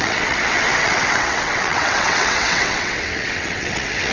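Small ocean waves breaking and washing up a sandy beach, swelling and easing, with wind rumbling on the microphone.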